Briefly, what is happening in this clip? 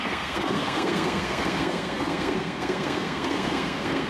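Meitetsu 3500 series and 3100 series electric train passing at speed, its wheels clattering rhythmically over the rail joints.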